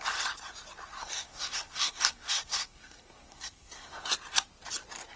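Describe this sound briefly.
Glass-cleaning wipe rubbed and crinkled around a small camera lens element by gloved fingers, wiping haze off the glass.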